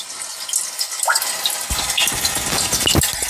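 The 'rainy day' ambient rain recording from the Hyundai i20's built-in nature-sounds feature, playing through the car's speakers: a hiss of rain with scattered drips that grows louder. One sharp click stands out a little after three seconds.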